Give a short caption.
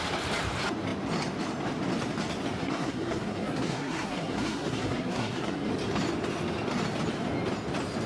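Freight train wagons rolling past, steel wheels clacking continuously over the rail joints.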